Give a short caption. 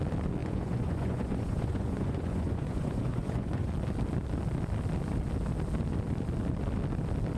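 DJI S800 EVO hexacopter's six motors and propellers running steadily in flight, heard from the camera slung beneath it, with wind rushing across the microphone.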